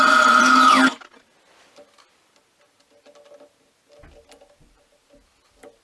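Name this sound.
bandsaw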